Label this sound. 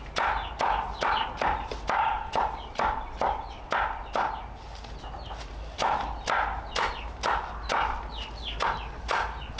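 chopping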